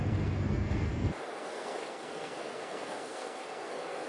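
Heavily loaded Scania truck's diesel engine droning low and steady inside the cab at cruising revs. About a second in, the sound cuts abruptly to a thinner hiss of road and wind noise with a faint steady whine.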